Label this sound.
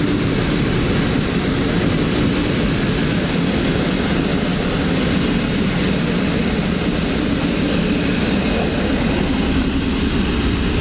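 train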